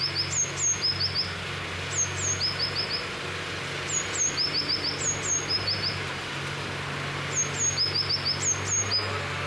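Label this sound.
songbird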